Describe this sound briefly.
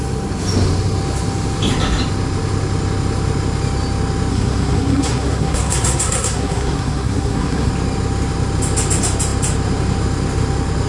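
Mercedes-Benz O500U city bus heard from inside, its diesel engine running with a steady low rumble as the bus stands at a stop. A thin steady whine runs through most of it, and three short spells of rapid high ticking come and go.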